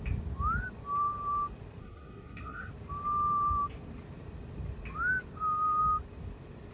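A person whistling three times, each a short upward slide followed by a held steady note.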